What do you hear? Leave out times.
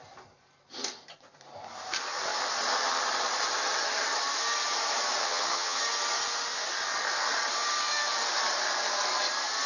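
Two knocks.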